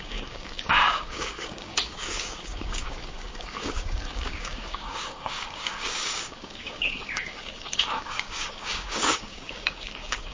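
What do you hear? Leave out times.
A man eating saucy stew over rice from a bowl held to his mouth: chewing, slurping, and chopsticks clicking against the bowl in irregular bursts. Short animal calls sound now and then.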